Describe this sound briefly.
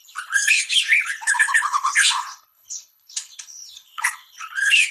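White-rumped shama (murai batu) singing.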